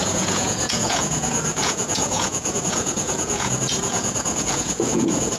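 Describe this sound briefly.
Scattered soft clicks and scratches of hands picking at food on a plate.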